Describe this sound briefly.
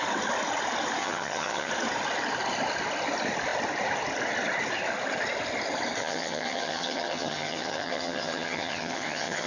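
Floodwater rushing steadily across a flooded street, churning into white water along one edge of the road.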